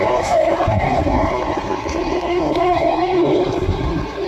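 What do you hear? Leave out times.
BEML-built electric multiple unit (EMU) local train pulling away, its traction motors whining in several tones that climb slowly in pitch as it gathers speed, over the rumble of the wheels.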